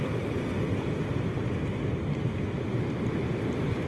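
Steady rush of sea surf breaking and washing over a rocky reef, with wind on the microphone.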